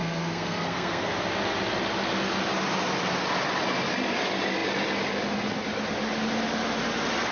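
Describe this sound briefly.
Vintage Scania-Vabis bonneted trucks' diesel engines running as the trucks drive past one after another.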